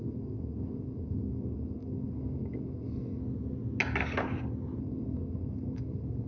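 Steady low hum of room noise, with a brief metallic scrape-and-clink about three and a half seconds in as a small metal tool is worked against a smartphone's back, plus a few faint taps from handling the phone.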